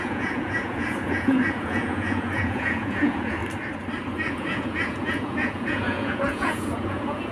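An animal calling in rapid runs of short repeated calls, about four or five a second, a long run at first and a second run from about halfway in.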